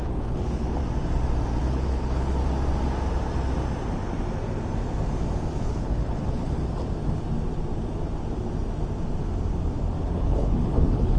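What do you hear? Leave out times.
Car driving on city streets.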